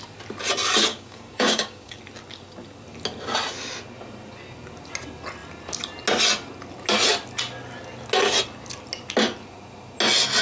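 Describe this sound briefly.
Steel spoon scraping and clinking against a brass plate as food is scooped up, in irregular short strokes, with chewing between mouthfuls.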